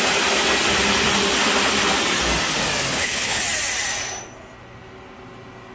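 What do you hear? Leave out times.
Femco Durga 25E CNC turning-center spindle and chuck spinning at high speed, near 4,000 rpm.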